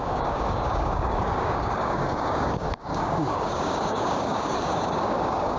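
Fast water of a small river rushing over rock slabs and small falls, a steady noise close to the microphone. It briefly cuts out twice, just at the start and about two and a half seconds in.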